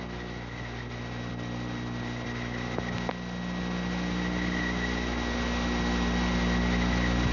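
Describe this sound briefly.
A steady low hum made of several fixed tones.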